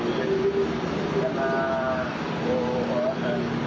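A person's voice speaking in short, drawn-out phrases over steady background noise with a constant low hum.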